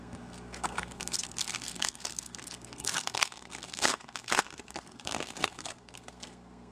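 Foil Bowman Chrome trading-card pack wrapper crinkling as it is opened and pulled off the cards by hand: a run of irregular crackles that dies down about five and a half seconds in.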